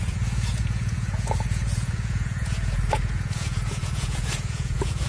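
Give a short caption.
Kitchen knife cutting raw chicken on a wooden chopping board, with a few sharp knocks of the blade against the board, over a steady low motor drone.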